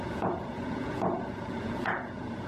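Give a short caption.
Steel cleaver chopping through a rolled log of floured dough onto a wooden cutting board, cutting thick khao piak sen noodles.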